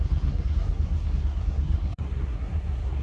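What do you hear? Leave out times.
Steady low rumble aboard a trawler underway, broken by two brief dropouts.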